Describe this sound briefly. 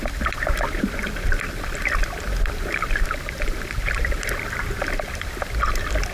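Underwater ambience heard through a GoPro's housing.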